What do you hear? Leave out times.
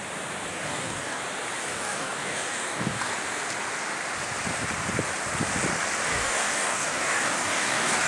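Sea surf washing over rocks below a seawall.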